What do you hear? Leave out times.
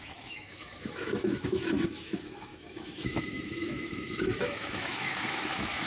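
Wooden spatula stirring chicken curry in a clay pot.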